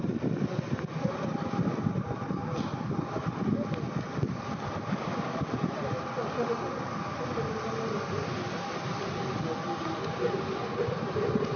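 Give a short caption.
City street ambience: indistinct voices of passersby over a steady wash of traffic noise.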